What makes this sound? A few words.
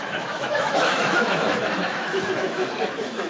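audience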